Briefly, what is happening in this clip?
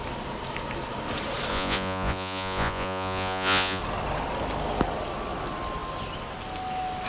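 Dry vegetation rustling and snapping.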